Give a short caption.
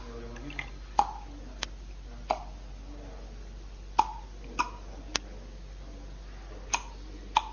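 Drops of liquid dripping one at a time at irregular intervals, about a dozen short plops and ticks against near silence.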